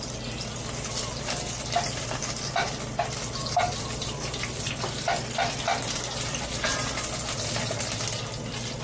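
Butter melting in olive oil in an enamelled pot, sizzling gently, while a wooden spoon stirs it. The spoon knocks against the pot about eight times in the middle of the stretch.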